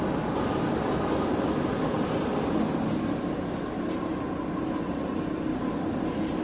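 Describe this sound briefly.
Steady low drone of tugboat diesel engines working under way as they tow the crane barge, with several steady tones over a rumbling low end.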